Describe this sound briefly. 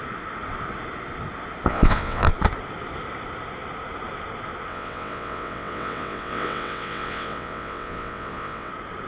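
Ocean swell washing and breaking against the rock ledge as a steady rushing wash.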